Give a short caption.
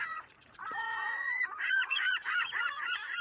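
A flock of geese honking.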